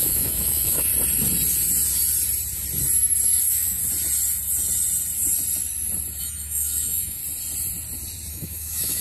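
Freight train's open-top hopper cars rolling past, a steady low rumble of wheels on rail, with wind buffeting the microphone.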